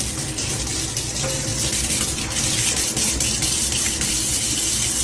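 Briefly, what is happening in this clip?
Kitchen faucet running steadily into a stainless steel sink, the stream splashing as a cat's paw swipes through it.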